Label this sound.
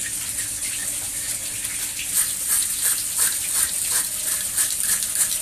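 knife scraping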